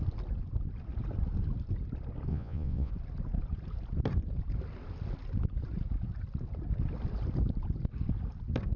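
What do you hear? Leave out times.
Kayak paddle strokes dipping through the water, under a steady low rumble of wind on the microphone.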